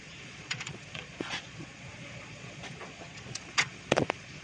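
Steel hand tools clinking against the rocker arms and adjusting screws of a Mitsubishi 4G13 engine's exposed valve train during a valve clearance adjustment. Several sharp metallic clicks, the loudest a quick cluster near the end.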